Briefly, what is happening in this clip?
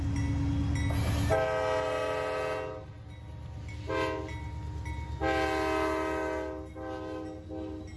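CSX diesel freight locomotive passing close by, its engine rumbling loudly as it nears.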